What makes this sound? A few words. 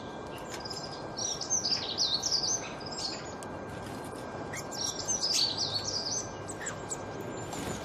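songbird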